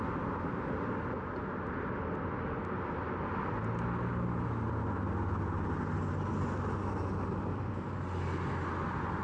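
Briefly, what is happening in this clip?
Road traffic: a steady rush of tyre and engine noise.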